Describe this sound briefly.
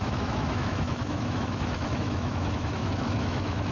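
Drag-race cars, a pro-street Chevy S-10 pickup and a first-generation Ford Mustang, running loudly at the starting line with the engines revved.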